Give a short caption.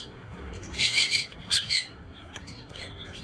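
Sun conure chick calling.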